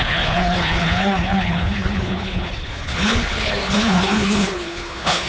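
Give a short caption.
2005 Honda CR125 two-stroke single-cylinder engine revving on the track, its pitch rising and falling with the throttle. There are several sudden jumps in pitch through the gears.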